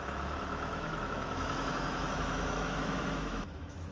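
Steady motor-vehicle engine noise with a low hum, cutting off abruptly a little over three and a half seconds in, leaving quieter outdoor background.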